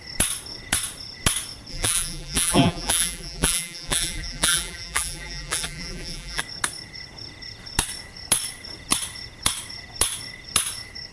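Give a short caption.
Tent stakes being hammered into the ground.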